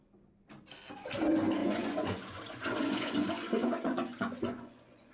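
Toilet flushing: a few clicks, then water rushing through the bowl for about four seconds before dying away.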